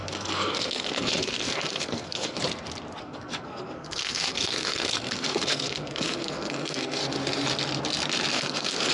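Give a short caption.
Reflective foil bubble insulation crinkling and crackling as it is handled and cut with scissors, with many sharp snips and clicks.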